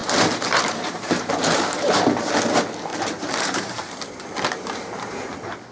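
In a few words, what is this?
wrapping paper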